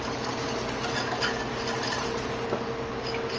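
A few faint taps of a whisk stirring sauce in a small metal pot, over a faint steady hum.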